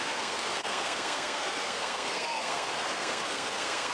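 Waterfall water rushing steadily over rock cascades, a loud even rush, with a brief drop in level about a second in.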